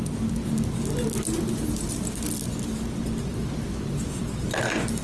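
A bone china teapot being turned over in the hands: faint light ticks, then two short clinks about half a second apart near the end.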